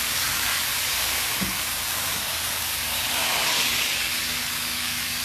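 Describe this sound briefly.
Professional carpet-cleaning extraction tool working over carpet: a steady hiss of vacuum suction and water with a constant machine hum underneath.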